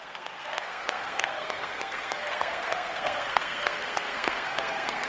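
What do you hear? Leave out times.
Audience applauding in a concert hall.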